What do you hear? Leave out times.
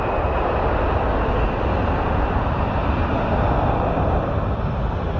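Twin jet engines of a Condor narrowbody airliner running steadily at high power as it lines up and rolls for takeoff.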